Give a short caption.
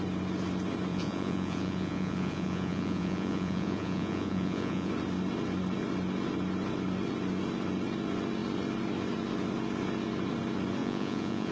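Heavy truck's diesel engine pulling steadily, heard from inside the cab.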